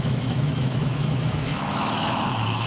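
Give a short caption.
Pontiac Firebird V8 idling steadily.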